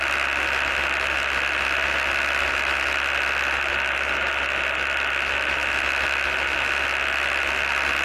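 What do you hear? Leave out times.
Diamond DA20 light aircraft's piston engine and propeller running at steady cruise power, heard from inside the cockpit as a loud, even drone with a constant high whine over a low hum.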